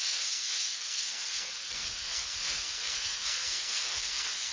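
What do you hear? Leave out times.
Coarse 80-grit sandpaper rubbed by hand over the painted gray top of a wooden dresser, a steady hiss of sanding strokes. This is the first coarse pass to rough up the old paint.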